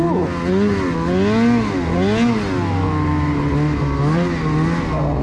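Ski-Doo 850 Turbo snowmobile's turbocharged two-stroke engine running under throttle, its pitch rising and falling repeatedly as the throttle is worked on and off. Near the end the revs start to drop away as it comes off the throttle.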